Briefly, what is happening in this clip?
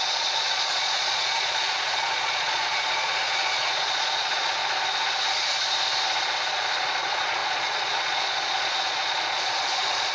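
Horizontal band sawmill running, its blade sawing lengthwise through a wooden board with a loud, steady noise that does not let up.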